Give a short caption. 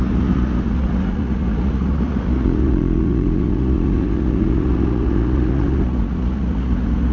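BMW R nineT's 1170 cc boxer twin running on the road. Its engine note rises and falls in steps as it is opened up and shifted through the gears.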